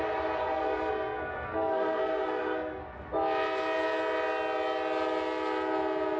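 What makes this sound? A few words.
train horn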